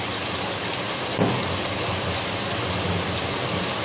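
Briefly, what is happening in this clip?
Potatoes and onions frying in oil in a pot: a steady sizzle.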